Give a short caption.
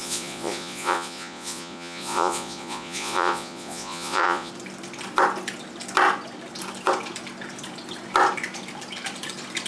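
Chef's knife chopping garlic on a plastic cutting board.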